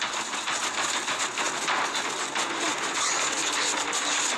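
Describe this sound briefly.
Fast running footsteps crunching through snow.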